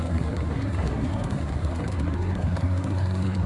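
Scania diesel engine of an Enviro 400 double-decker bus running with a steady low drone, heard from inside the passenger saloon along with road noise.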